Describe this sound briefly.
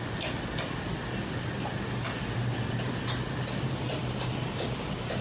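Steady high-pitched chorus of night insects such as crickets.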